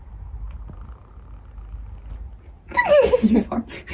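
Near-quiet room for about three seconds, then a person's high-pitched laugh that swoops down in pitch, followed by shorter bursts of laughter.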